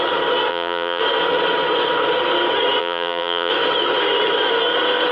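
RC jet boat's motor and water-jet pump running steadily at a constant speed, with a steady whine over the rush of the jet stream spraying into the water.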